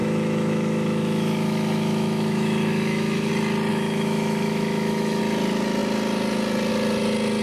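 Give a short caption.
Reconditioned Carrier 5H60 open-drive reciprocating refrigeration compressor, turned by a belt drive on a test stand, running steadily with no load on it. A continuous even machine hum with several held tones.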